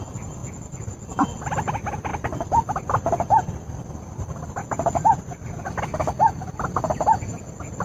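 White-breasted waterhen calling in two bouts of quick repeated notes, the first starting about one and a half seconds in and the second a little past the middle. A steady high thin tone runs underneath.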